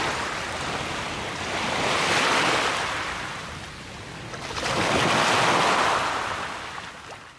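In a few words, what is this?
ocean waves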